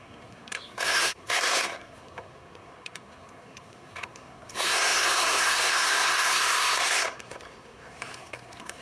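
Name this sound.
power drill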